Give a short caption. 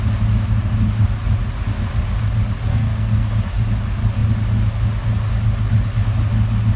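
Motorboat engine running steadily underway, a constant low hum over a wash of water noise.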